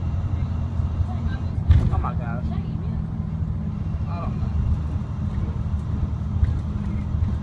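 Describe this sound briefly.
Diesel engine of a 2006 IC CE300 school bus, a Navistar DT466E, running steadily under way, heard from inside the driver's cab as a low drone. Occasional knocks and rattles from the bus body come through over it.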